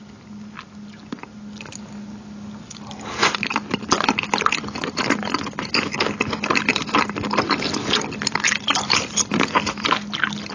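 Close-miked chewing of spicy wheat-flour rice cakes (tteokbokki): wet, squishy mouth sounds with many small clicks, starting about three seconds in. Before that, only a few faint taps of chopsticks stirring the rice cakes in their sauce.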